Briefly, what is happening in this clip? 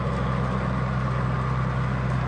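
Yanmar F235D compact tractor's diesel engine running steadily while driving a rear-mounted rotary tiller through the soil.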